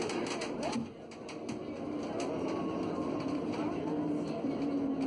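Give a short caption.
Alstom Aptis battery-electric bus heard from inside the cabin while driving.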